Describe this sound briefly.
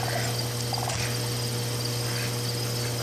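Steady insect chirring over a low hum.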